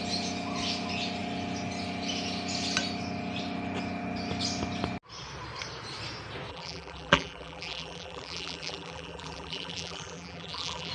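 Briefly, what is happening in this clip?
Small birds chirping over a steady hum, with a couple of light knocks.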